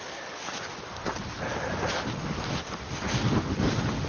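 Footsteps through dry heather and grass, a few soft crunches, with wind rumbling on the microphone that builds from about a second in.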